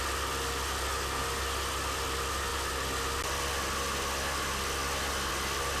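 12-volt heavy-duty portable air compressor running continuously, very loud and steady, supplying air directly to a LEGO pneumatic engine.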